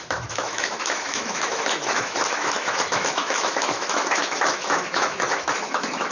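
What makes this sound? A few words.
applause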